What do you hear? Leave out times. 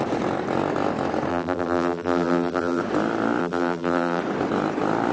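Small vintage snowmobile engine running under way, its pitch rising and falling as the machine drives over the snow.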